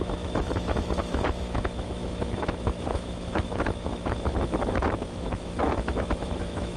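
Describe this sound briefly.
Kawasaki HD3 125cc two-stroke single-cylinder motorcycle engine running steadily while riding at cruising speed, with heavy wind buffeting on the microphone.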